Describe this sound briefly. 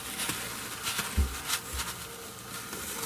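Irregular light scratching and scattered clicks: handling noise from hands working at a car's lower control arm.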